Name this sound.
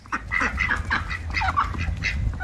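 duck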